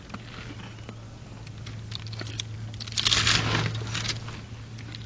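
African elephant's trunk gripping and tearing at an aloe, scattered crackles and snaps of the fleshy, spiny leaves with a louder crunching tear about three seconds in. A low steady hum runs underneath.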